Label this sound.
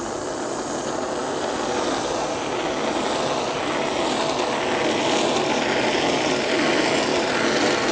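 aerosol can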